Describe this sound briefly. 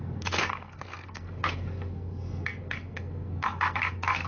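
Plastic toy fruits being cut and handled: the halves are pulled apart at their velcro joins with several short ripping sounds, among many light clicks and knocks of hard plastic pieces against each other, the plate and the board. A steady low hum runs underneath.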